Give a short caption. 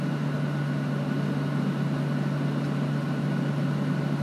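Boeing 737-800 CFM56-7B engines heard from inside the cabin while taxiing.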